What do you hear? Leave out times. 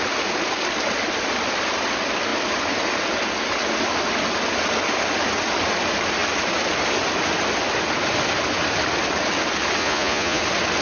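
Water rushing out through a breach in a beaver dam as the gap is opened up. A steady rushing that grows gradually louder and fuller as the flow strengthens.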